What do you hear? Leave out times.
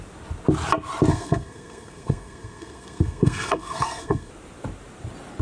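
Large kitchen knife cutting through whole tomatoes on a wooden cutting board.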